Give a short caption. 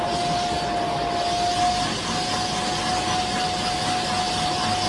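Vacuum cleaner running steadily, a constant whine over a rushing hiss, its hose nozzle sucking at a cat's fur.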